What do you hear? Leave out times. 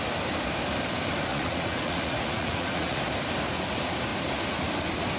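Steady rush of a river running over rocky cascades, an even wash of water noise.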